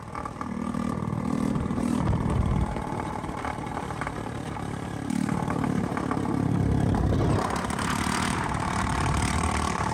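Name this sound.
moped engine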